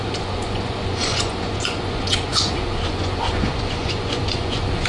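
Fingers mixing rice with chicken curry on a plate and picking up mouthfuls: a scatter of small, sharp wet clicks and smacks, a few louder ones midway.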